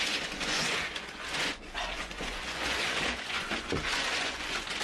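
Clear plastic bag and tissue paper rustling and crinkling as a plastic-wrapped garment is lifted out of a cardboard box, with a few light knocks of the cardboard.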